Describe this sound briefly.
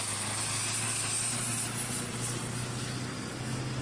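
Farm tractor's diesel engine under full load pulling a sled.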